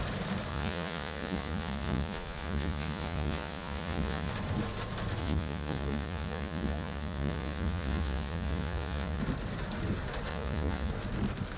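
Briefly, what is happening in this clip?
Steady thunderstorm rain noise, dense and unbroken, strongest in the low end.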